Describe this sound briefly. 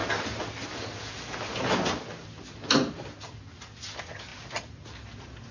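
A man taking off and hanging up his coat indoors: fabric rustling and handling noises.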